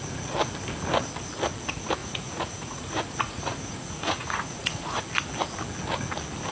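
Close-miked chewing of crisp raw vegetable stalks: irregular crunches and wet mouth clicks, a few each second.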